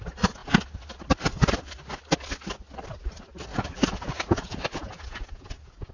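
Quick, irregular knocks and clatter of the old RV kitchen backsplash panels being pried off the wall and handled.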